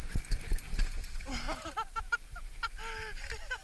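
Mountain bike clattering and thumping over rough, rutted ground in the first second, then a person's voice crying out in short, rising-and-falling wordless yells as a rider ahead goes down on the trail.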